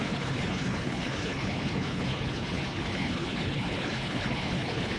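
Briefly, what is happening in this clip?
2.2-litre diesel engine running at a steady idle, heard close up in the engine bay with the oil filler cap off.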